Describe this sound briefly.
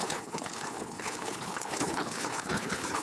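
Battery-powered Power Wheels toy jeep driving, its hard plastic wheels rumbling and crunching over pavement and grass.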